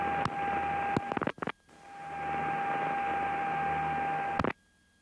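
Cockpit intercom and radio audio feed: a steady hiss with a constant high tone, broken by sharp clicks about half a second and a second in and a brief dropout. The hiss and tone then fade back in, and a click near the end cuts everything to silence.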